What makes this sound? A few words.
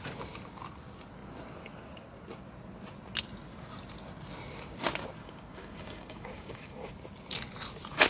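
paper wrapper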